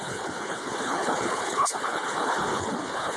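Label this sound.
surf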